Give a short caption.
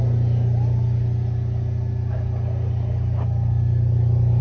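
Yoro Railway 600 series electric train heard from inside the carriage while running: a steady low hum.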